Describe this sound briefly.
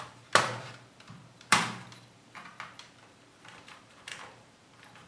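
Plastic retaining clips of an Asus X441U laptop's top case snapping loose one after another as the palmrest deck is pried up with a flat metal ruler, with knocks and rattles of the plastic shell in between.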